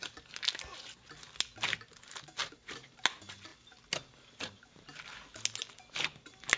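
Slime squished and kneaded by hand, giving irregular sticky clicks and pops, about one or two a second.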